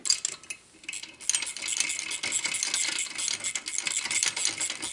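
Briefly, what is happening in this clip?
Quarter-inch drive ratchet clicking rapidly as head bolts are run down into a Harley shovelhead's cylinder head. It comes in two long spells with a short pause between them.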